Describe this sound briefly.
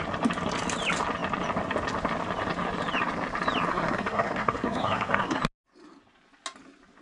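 Pot of water at a rolling boil over a wood fire, a steady bubbling hiss.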